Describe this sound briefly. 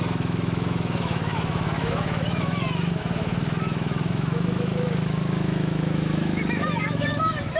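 Crowd voices over the steady running of a motorized parade float's engine.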